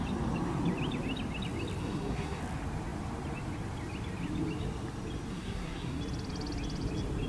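Open-air ambience: a low rumbling wind noise on the microphone, with small birds chirping throughout and a short rapid buzzing trill about six and a half seconds in.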